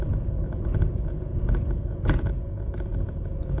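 Steady low rumble of a car heard from inside the cabin, with one short knock a little over two seconds in.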